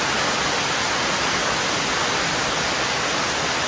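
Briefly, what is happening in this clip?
Heavy rain falling steadily, an even hiss with no thunderclaps.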